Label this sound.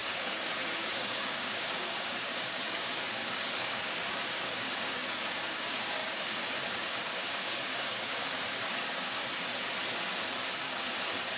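waterfall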